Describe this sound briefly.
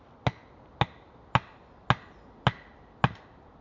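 An axe repeatedly striking the top of an upright wooden stake, driving it into the ground.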